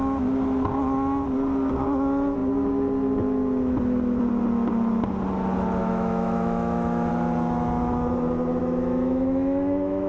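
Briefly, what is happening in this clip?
Kawasaki ZX-6R 636 inline-four sportbike engine running at highway cruising speed, its pitch drifting slowly up and down as the throttle changes.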